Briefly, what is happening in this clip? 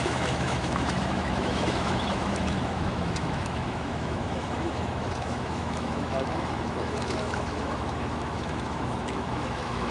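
Steady low hum of a river ferry's engine, heard under a hiss of moving air and river water.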